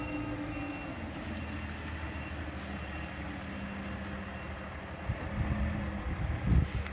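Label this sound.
garbage truck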